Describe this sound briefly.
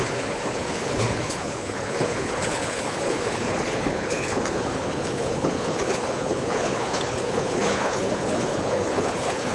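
Automated packaging line running: steady conveyor and machinery noise with a hum, and scattered clicks and clacks.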